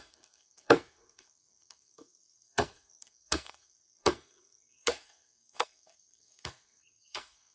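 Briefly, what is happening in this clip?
Steady high chirring of insects.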